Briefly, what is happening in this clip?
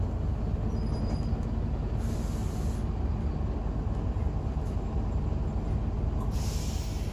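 Scania N94UB bus's diesel engine running, heard from inside the saloon as a steady low drone. There are three short hisses of compressed air from the bus's air system.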